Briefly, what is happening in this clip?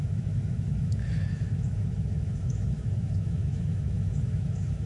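A steady low mechanical rumble with a faint hum in it, and a few faint, short high chirps scattered over it.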